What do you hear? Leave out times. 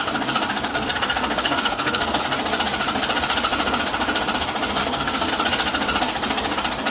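Hand-cranked 1908 35mm film projector running with a steady, fast mechanical clatter as its intermittent movement pulls the film through the gate.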